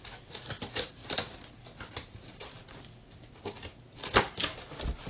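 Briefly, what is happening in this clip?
Large cardboard box being handled and opened: irregular sharp taps, knocks and scrapes of cardboard as it is turned over and its flaps are pulled open.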